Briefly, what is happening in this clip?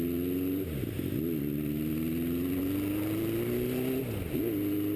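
Motorcycle engine heard from the rider's seat, pulling up through the gears with the pitch rising and dropping at each shift, easing off.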